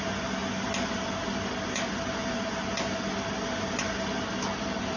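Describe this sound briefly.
Jewelry laser welding machine firing its laser pulse after pulse, each pulse a short sharp tick.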